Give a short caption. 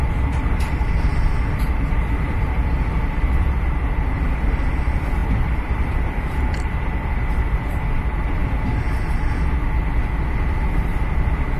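Intercity passenger train running along the track, heard from inside the carriage as a steady low rumble.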